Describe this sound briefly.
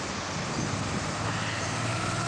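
City street traffic.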